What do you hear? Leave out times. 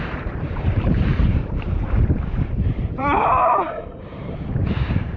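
Surf and splashing water heard at a GoPro right in the breaking waves.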